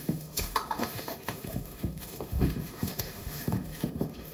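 Hands massaging the salted, peppered skin of a raw whole duck in a glass baking dish, making a run of irregular wet squelches and slaps.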